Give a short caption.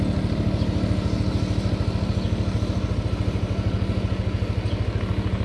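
A motorcycle engine running steadily.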